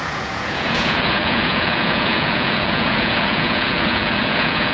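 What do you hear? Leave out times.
Steady machinery noise from the flight line.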